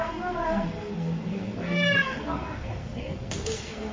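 A cat crying from inside its travel carrier: two drawn-out, wavering meows, the second louder, around the middle. It is the distress cry of a cat that hates being in its carrier. A brief clatter follows near the end.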